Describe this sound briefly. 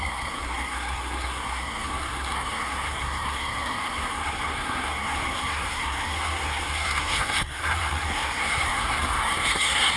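Racing kart's engine running under load, heard from on board, with wind and road noise.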